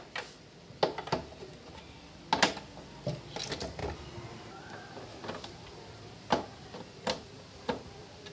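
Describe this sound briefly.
Irregular clicks and knocks of a screwdriver turning out the screws on the plastic base of a mixer grinder, with the housing being handled.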